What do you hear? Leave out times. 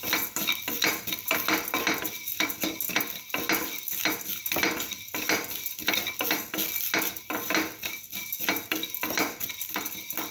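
A spatula scraping and tapping against a metal pan as shallots, ginger and mustard seeds are stirred and sautéed in oil. The scrapes are rapid and irregular over a light sizzle.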